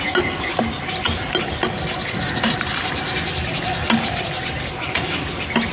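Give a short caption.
Small hand pick striking and scraping into a bank of clay and rock.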